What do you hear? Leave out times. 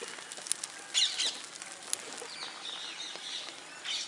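Farmyard fowl calling on and off, with honking calls among other bird calls, and scattered sharp crackles between them.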